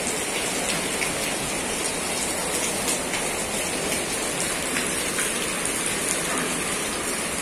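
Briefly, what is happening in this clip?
Light rain pattering steadily, with scattered small drips over a constant high hiss.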